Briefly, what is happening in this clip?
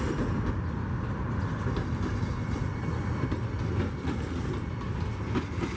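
Union Pacific freight train rolling slowly under the bridge: a steady rumble with frequent knocks of wheels clacking over the rails.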